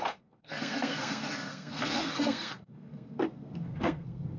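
Cordless drill running a 2.5-inch hole saw through the plastic lid of a Rainman watermaker membrane case. It cuts out briefly near the start, runs again for about two seconds with its pitch wavering, and stops just before three seconds in. Two sharp knocks follow.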